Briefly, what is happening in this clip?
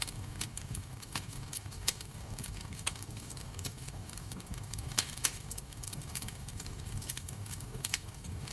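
Thick chicken stroganoff sauce being stirred with a silicone spatula.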